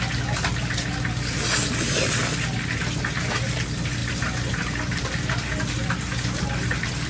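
Slurping of spicy Korean instant noodles sucked up from a bowl with chopsticks, one louder wet slurp about one and a half seconds in and faint chewing clicks after, over a steady low hum.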